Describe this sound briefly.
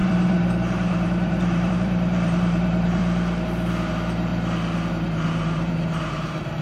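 Heavy haulage truck's diesel engine running steadily under load as it reverses slowly, pushing a long low-loader trailer, with a reversing beeper sounding at a regular pace.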